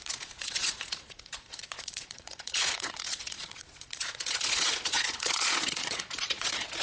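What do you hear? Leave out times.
Foil wrapper of a Donruss football card pack crinkling and tearing as it is ripped open by hand.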